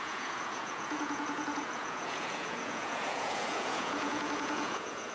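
Steady street traffic noise, with a phone's video-call ringing tone pulsing twice, about three seconds apart.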